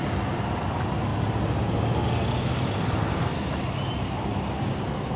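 Steady low rumble of road traffic, vehicle engines running without a break.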